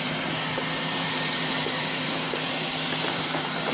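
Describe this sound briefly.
Electric heat gun blowing steadily, a level airy hiss over a low hum, used to warm freshly brushed epoxy and lift the bubbles out.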